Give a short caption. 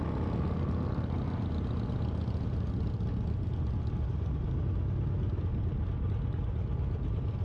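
Harley-Davidson Fat Boy's V-twin engine running at road speed under a steady rush of wind.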